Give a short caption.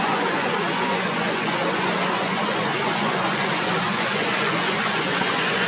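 Steady outdoor ambient noise: an even hiss with a constant high-pitched whine.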